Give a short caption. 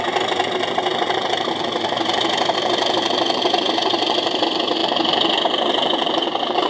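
Sound decoder in an OO gauge Accurascale Class 37 model playing an English Electric Class 37 diesel engine through its small speaker.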